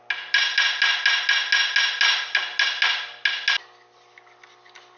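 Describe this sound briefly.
Clamps being ratcheted tight against a solid-wood board.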